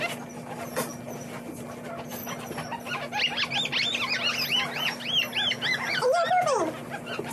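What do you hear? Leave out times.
Newborn American bully puppies crying.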